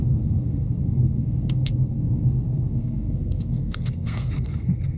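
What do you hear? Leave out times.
Opel Zafira's engine and road noise heard inside the cabin while driving slowly, a steady low rumble.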